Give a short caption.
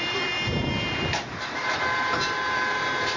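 Car horns sounding in two long, steady blasts.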